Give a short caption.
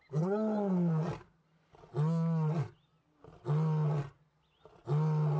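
Male African lion roaring: a bout of seven deep calls, the first four long and the last three shorter and closer together.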